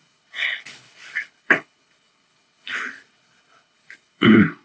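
A few short, breathy noises and a quick click spaced out over the seconds, then a louder brief voiced sound, like a grunt or throat noise, about four and a half seconds in.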